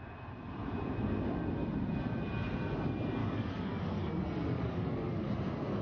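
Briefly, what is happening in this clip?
Boeing 737's twin CFM56 turbofans at takeoff thrust as the jet lifts off and climbs out overhead: a roar with a high fan whine that builds.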